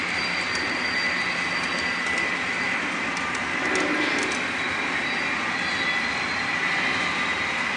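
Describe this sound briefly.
Sound-equipped model train running on a shelf layout: a steady rolling rumble from the locomotives' onboard sound and the wheels on the track, with a constant high whine.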